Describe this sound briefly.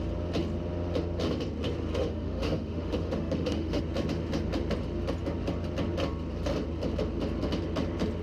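Nova GTS1500 wood chipper's engine running steadily.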